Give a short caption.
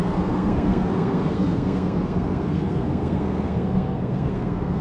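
Steady low engine drone with a constant hum.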